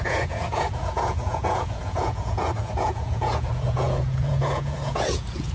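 Large dog panting hard and fast, about three breaths a second, easing off near the end.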